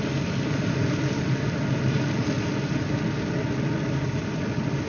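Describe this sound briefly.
Z Grills pellet grill's fan motor running with a steady hum.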